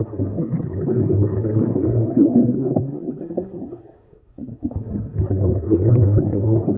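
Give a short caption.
Scuba diver breathing through a regulator underwater.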